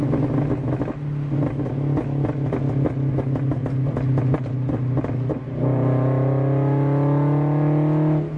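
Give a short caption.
Scion FR-S flat-four engine with a pop-and-bang backfire tune, accelerating hard through the gears. The pitch climbs in each gear and drops back at each of several shifts, over a steady crackle of exhaust pops.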